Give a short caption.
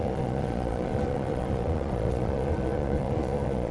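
Steady cabin noise of a Boeing 777-200LR's GE90 engines and rushing air during the climb after take-off. It is an even drone with a faint hum at a few fixed pitches.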